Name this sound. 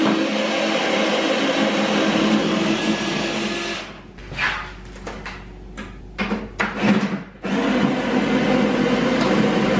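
power tool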